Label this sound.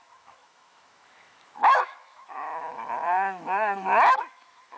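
dog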